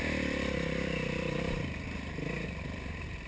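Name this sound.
dirt bike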